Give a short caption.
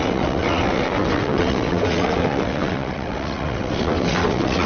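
A container freight train behind a Class 66 diesel locomotive rolls past at a steady speed: a continuous rumble of wagon wheels on the rails with repeated clacks over rail joints.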